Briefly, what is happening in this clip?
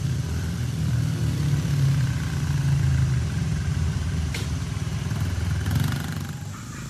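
A small dirt bike engine runs continuously as it is ridden around.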